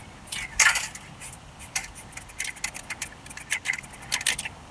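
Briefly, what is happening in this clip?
Paper stencil sheets and small hand tools being handled on a wooden worktable: irregular rustles, scrapes and light clicks.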